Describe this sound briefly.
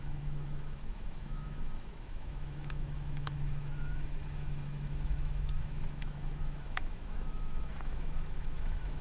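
Insects chirping in a steady, evenly pulsing high trill over a low droning hum, with a few sharp clicks.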